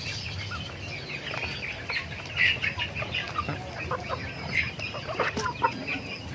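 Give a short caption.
A flock of chickens clucking and making short calls as they peck feed from a trough, with scattered sharp clicks of beaks striking the feeder.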